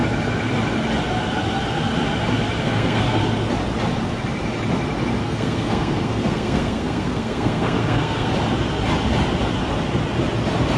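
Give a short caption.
Keio new 5000 series electric train running along a station platform.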